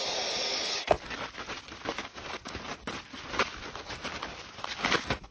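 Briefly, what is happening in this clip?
Air hissing out of an inflatable water ball in three separate stretches, each starting and stopping abruptly, while the ball's plastic crackles and rustles as it is worked loose from inside a sphere of paste-stiffened jute cord.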